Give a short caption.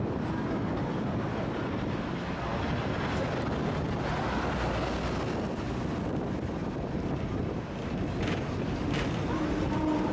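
Hong Kong double-decker electric tram running along street track, heard on board: a steady rumble of wheels on the rails.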